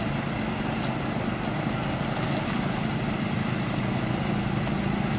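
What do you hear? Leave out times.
Diesel engines of UD Quester tank trucks running as they work up a muddy slope.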